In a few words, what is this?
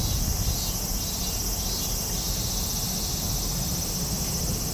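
golf driver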